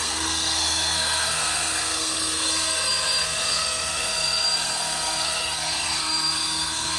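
Electric 450-size RC helicopter in an Airwolf scale body hovering low, its Align 3500 kV brushless motor and rotors running with a steady whir and whine.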